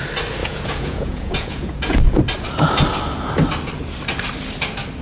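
A thump about two seconds in, then a couple of lighter clicks, as a car's interior fittings are handled.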